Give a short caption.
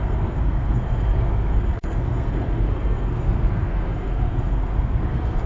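Maruti Suzuki Baleno being driven, heard from inside the cabin: a steady low rumble of engine and road noise.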